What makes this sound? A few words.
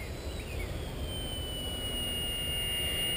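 RC plane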